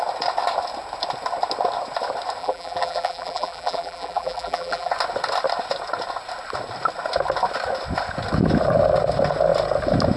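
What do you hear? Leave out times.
Underwater sound picked up by a camera in a housing on a speargun: a steady crackle of small clicks with water rushing and knocking against the housing.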